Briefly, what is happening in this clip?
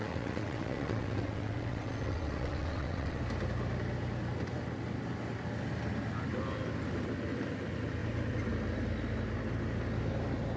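Steady low drone of a truck's engine and tyres on the road, heard from inside the cab while cruising.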